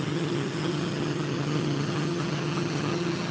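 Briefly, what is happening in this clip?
John Deere 4320's turbocharged six-cylinder diesel working under full load while pulling a sled, a steady engine drone that grows gradually louder.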